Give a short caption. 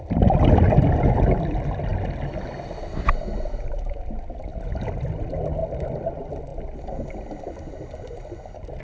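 Scuba diver's regulator breathing heard underwater.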